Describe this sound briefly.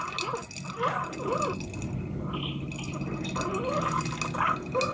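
Keurig single-serve coffee maker brewing.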